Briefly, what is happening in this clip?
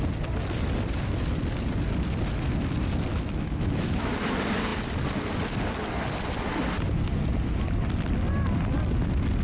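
Storm-force wind gusting hard across the microphone, a loud rumbling buffeting that swells and eases with each gust.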